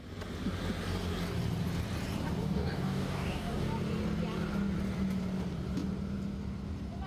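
A motor vehicle's engine running close by: a steady low drone that sets in about half a second in and holds until near the end, with faint voices underneath.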